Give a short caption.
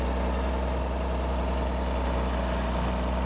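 1973 John Deere 4430 tractor's turbocharged six-cylinder diesel engine idling steadily.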